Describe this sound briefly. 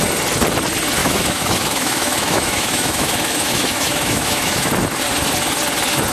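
Eurocopter EC120 Colibri helicopter running on the ground with its main rotor turning: the single Turbomeca Arrius turboshaft gives a steady high whine over the even rush of the rotor and fenestron.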